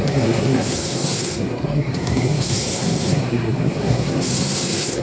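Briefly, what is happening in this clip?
Automatic spray-painting machine: compressed-air spray guns hissing in repeated on-off bursts as the gun head traverses the panels.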